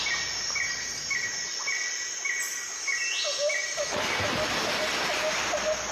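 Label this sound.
birds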